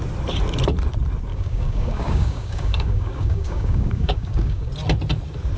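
Low rumbling noise aboard a fishing boat at sea, with a few sharp knocks and clicks scattered through it.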